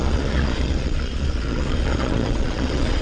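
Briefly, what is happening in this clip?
Yeti SB140 mountain bike riding fast down a downhill trail: steady wind noise on the microphone mixed with tyres rumbling over dirt and rock and the bike rattling.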